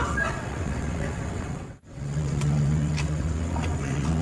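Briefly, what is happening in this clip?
Steady low hum of an idling engine, with a few faint sharp clicks.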